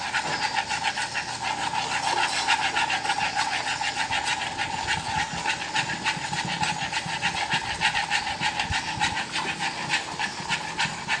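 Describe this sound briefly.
Sugar caramel bubbling and sizzling steadily in a metal wok over a gas flame, stirred with wooden chopsticks.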